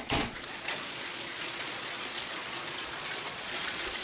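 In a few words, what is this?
hail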